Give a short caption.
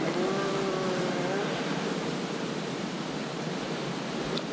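Steady swishing through tall dry grass with wind on the microphone.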